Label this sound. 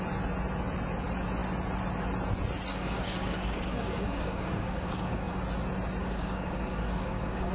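background noise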